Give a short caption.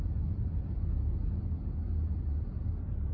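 Steady low rumble of a car in motion, heard from inside the cabin: engine and tyre road noise.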